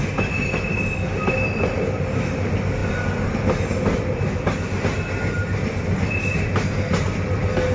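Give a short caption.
Freight train's covered boxcars rolling past: a steady rumble of steel wheels on rail.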